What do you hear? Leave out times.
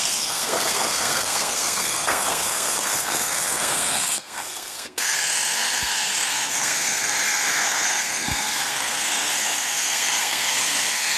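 Hynade 80-amp plasma cutter on a CNC table cutting steel diamond plate: the plasma arc and its air blast give a steady loud hiss.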